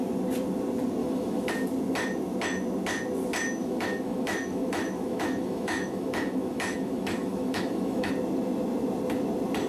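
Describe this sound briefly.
Hand hammer striking red-hot steel wire cable on an anvil, forge welding the strands.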